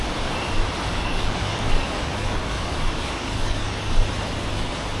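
Street ambience: a steady low rumble of road traffic, with regular footsteps about twice a second.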